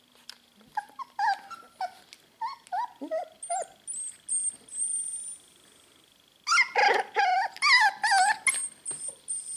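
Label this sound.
puppy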